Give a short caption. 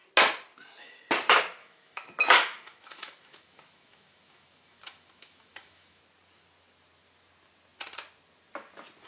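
Hammer blows driving a copper drift against a shaft in a lathe's feed gearbox.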